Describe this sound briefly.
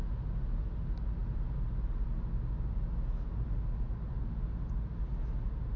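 Cabin noise inside a VW Golf Sportsvan 1.5 TSI cruising at steady speed: a constant low rumble of road, tyres and engine.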